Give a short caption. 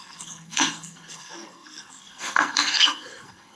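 Hand-held loop tool scraping and cutting into clay in a few short strokes.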